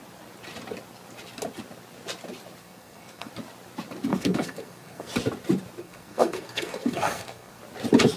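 Two small dogs, a Shih Tzu and a Chihuahua, play-fighting on wooden decking: claws tapping and scrabbling on the boards, with short bursts of soft growling that grow busier from about three and a half seconds in, the loudest near the end.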